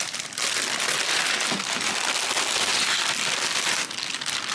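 Clear plastic bag crinkling and rustling as it is handled and a long wig is slid out of it, loudest in the middle and dying down near the end.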